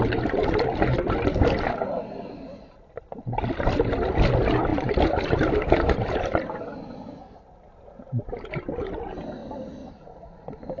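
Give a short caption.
Scuba regulator exhaust bubbles heard underwater.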